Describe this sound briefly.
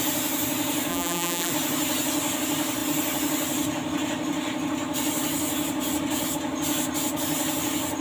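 Air-fed paint spray gun hissing in on-and-off bursts as the trigger is worked, over a steady machine hum.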